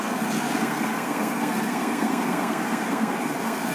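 Steady hiss with a constant low hum coming from an Asus G531 laptop's internal speakers. This is the abnormal audio output of the speakers.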